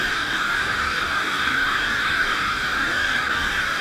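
Whitewater river rapid rushing steadily, an even churning hiss of fast water.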